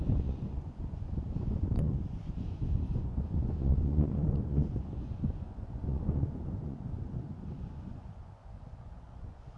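Gusty wind buffeting the microphone: a low, uneven rumble that swells and dips and eases off near the end.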